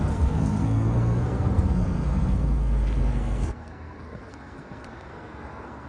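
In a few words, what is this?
road traffic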